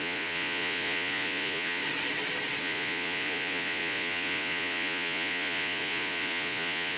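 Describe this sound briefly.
Horizontal band sawmill running, its blade cutting timber on the trolley carriage.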